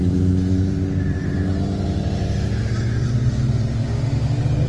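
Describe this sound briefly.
Motorcycle engines passing through a bend, pitch rising and falling with throttle and gear changes as the bikes accelerate out of the curve.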